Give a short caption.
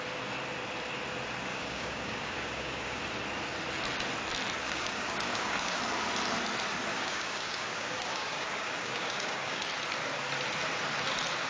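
HO scale model trains running on the layout.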